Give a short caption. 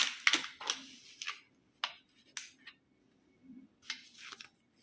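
Clear plastic candy tray and its wrapping crinkling and clicking as it is handled and opened.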